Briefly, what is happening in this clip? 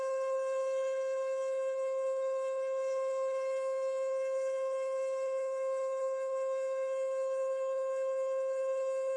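E.D. Bullard 'Weltex' outdoor warning siren, taken for a Model 3H27, sounding its full-alert signal: one loud, steady tone held at a constant pitch, with strong overtones.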